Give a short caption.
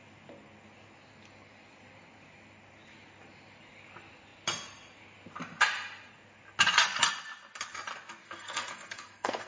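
Spatula knocking against a wok while stirring a fish stew.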